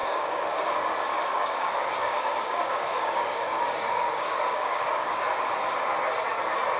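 HO scale model freight train cars rolling along the layout's track: a steady rolling clatter of small metal wheels on rail.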